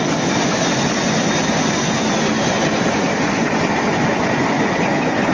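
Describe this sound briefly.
Automatic wet-wipe folding and packing machine running at production speed: a loud, dense, steady mechanical clatter.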